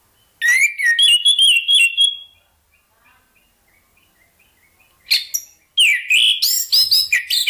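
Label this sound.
thrush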